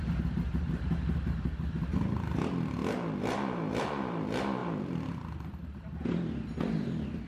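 Tuned two-valve 150 cc single-cylinder motorcycle engine running on a stand and revved in repeated throttle blips, its pitch climbing and falling several times, with a longer run of revving about two seconds in and shorter blips near the end.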